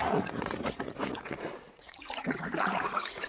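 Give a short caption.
Kayak paddle strokes: the blades of a double-bladed paddle splashing into calm lake water at an uneven pace.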